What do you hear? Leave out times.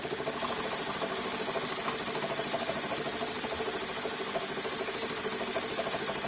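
JACK JK-T1906 computerized pattern tacker sewing a programmed stitch pattern at a speed setting of 800 stitches a minute: a steady, rapid mechanical clatter of the needle bar and moving clamp that runs on without a break.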